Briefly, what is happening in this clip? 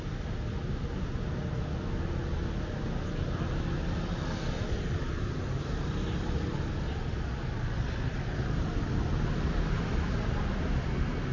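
Busy city street ambience: a steady hum of road traffic with faint voices mixed in.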